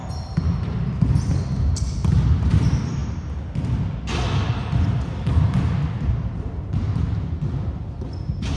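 Basketball bouncing and dribbling on a wooden court, with repeated thuds, players' footsteps and short high squeaks of shoes on the floor.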